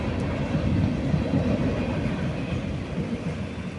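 Tail end of a freight train of gondola cars rolling past: a steady rumble of steel wheels on the rails that fades toward the end as the last car goes by.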